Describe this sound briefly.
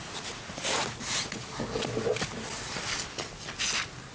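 Plastic toy excavator bucket scraping and scooping sand, with sand spilling into a plastic toy dump truck's bed. Several short scrapes and a few sharp plastic clicks.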